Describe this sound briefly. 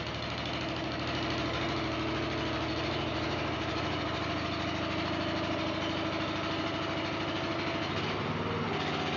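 Small gasoline engine driving the excavator's hydraulic pump.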